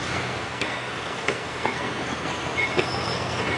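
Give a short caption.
Norfolk Southern GP40-2 diesel-electric locomotive, with its EMD two-stroke V16, approaching with its train, the engine drone growing steadily louder.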